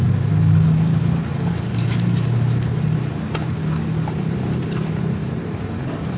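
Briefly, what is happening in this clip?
A steady low drone, engine-like and swelling and fading slightly, runs under a few soft clicks and rustles of paper being folded by hand.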